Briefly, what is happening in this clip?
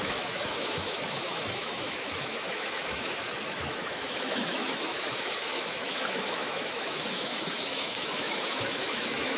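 Small Baltic Sea waves lapping and washing over shallow sand at the water's edge.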